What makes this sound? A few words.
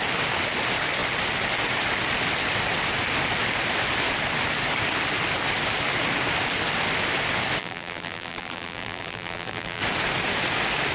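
rain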